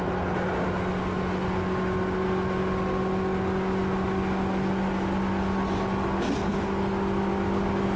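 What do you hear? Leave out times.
Running noise inside a Tobu 9000-series chopper-controlled electric motor car: the traction motors whine steadily, with the whine rising slowly in pitch as the train gathers speed. Wheels on rail make a steady rumble, with a few brief clicks.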